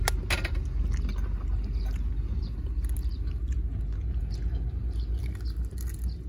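A continuous low rumble, with a few light clicks near the start as a fork taps an egg to crack it. About six seconds in there is a brief sizzle as the egg drops into the hot frying pan on a camping gas stove.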